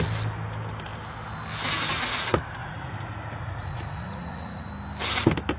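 Cordless DeWalt drill driving a screw through a dash-mounted bracket: three runs of high motor whine, each growing louder near its end and stopping with a sharp click, over a low steady hum.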